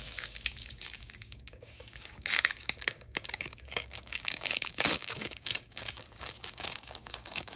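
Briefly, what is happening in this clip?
Foil booster pack wrapper crinkling and tearing as it is ripped open by hand: a dense stream of crackles.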